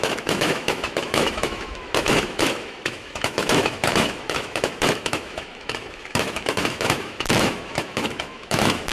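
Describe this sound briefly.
Aerial fireworks bursting in a rapid, unbroken barrage.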